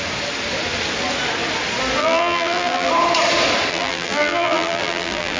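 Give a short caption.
Spectators talking in an echoing indoor pool hall.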